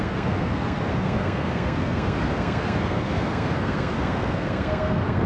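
Steady roar of heavy ocean surf, with wind buffeting the microphone.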